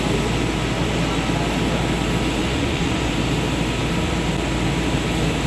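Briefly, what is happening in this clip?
CNC metal spinning machine running: a steady mechanical hum with a few constant tones held at an even pitch and level.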